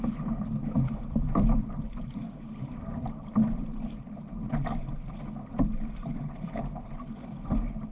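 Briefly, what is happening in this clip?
Water rushing and splashing along a six-person outrigger canoe's hull and outrigger float as the crew paddles.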